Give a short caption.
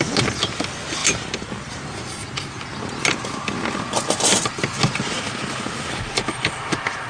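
Scattered clicks, taps and scrapes of a plastic HVAC actuator motor being worked by hand into its mount on the plastic heater box.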